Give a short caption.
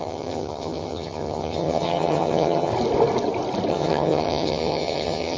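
Scuba breathing heard underwater through a regulator.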